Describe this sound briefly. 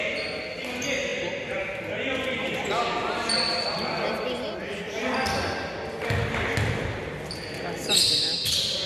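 A basketball being bounced and dribbled on an indoor court floor, irregular thumps echoing in a large sports hall, with players' voices calling out over it.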